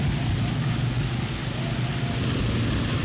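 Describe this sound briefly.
ATV (quad bike) engine running steadily under way, an even low-pitched sound with no break.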